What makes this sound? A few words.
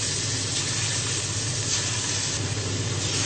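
frying food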